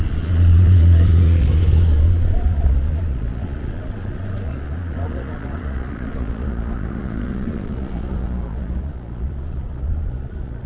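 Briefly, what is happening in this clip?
Downtown street ambience.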